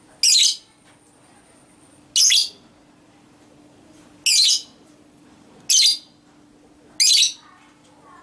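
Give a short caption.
Fischer's lovebird calling.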